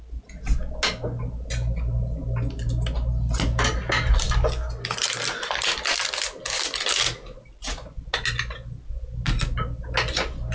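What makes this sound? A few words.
hand handling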